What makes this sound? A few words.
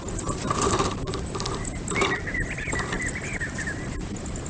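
birdsong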